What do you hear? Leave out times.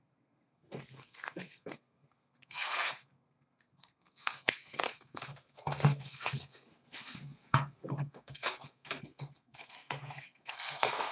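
Foil wrappers of 2019-20 Upper Deck hockey card packs being torn open and crumpled, crinkling in many short, irregular bursts.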